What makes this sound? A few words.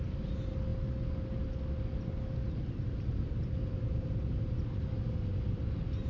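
outdoor ambience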